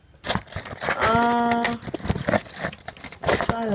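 Fabric rustling and crinkling as couch cushions and blankets are handled. A voice holds a wordless note about a second in and a falling one near the end.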